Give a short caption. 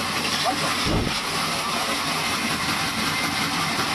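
Large band saw running, its blade cutting through a block of cardboard air-cooler cooling pad with a steady hiss.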